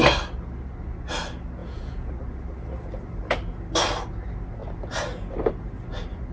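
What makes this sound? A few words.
breathing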